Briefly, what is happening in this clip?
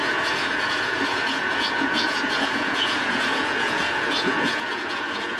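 Air conditioner unit's fan running steadily, a whir with a faint high whine.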